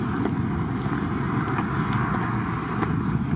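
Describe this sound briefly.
Footsteps crunching on a stony gravel path at walking pace, under steady wind rumble on the microphone.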